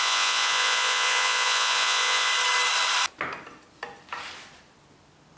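Plunge router running steadily with a whine, its chamfer bit cutting the edges of drilled holes in plywood. The sound stops abruptly about two and a half seconds in, followed by a few faint taps and scratches.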